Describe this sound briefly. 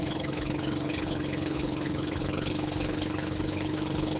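Small fishing boat's engine running steadily, its pitch holding level throughout.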